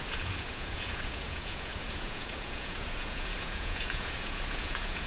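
Vehicle rolling slowly, heard through its open side window: a steady low engine and tyre rumble with a hiss of wet road noise and a few faint scattered clicks.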